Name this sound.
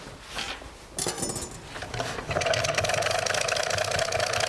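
mandolin slicer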